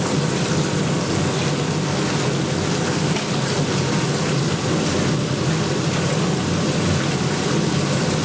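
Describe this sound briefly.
Fish frying in hot oil in a kazan: a steady sizzle with a low rumble underneath.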